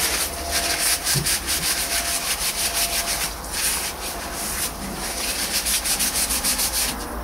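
Paper towel rubbed in quick back-and-forth strokes over the cast-iron frame of an old washing mangle, a dry scuffing that stops shortly before the end.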